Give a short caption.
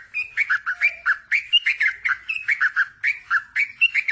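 Yellow-vented bulbul singing in the rapid, continuous 'ropel' style.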